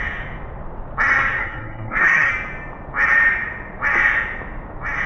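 Duck quacking: six single quacks, about one a second.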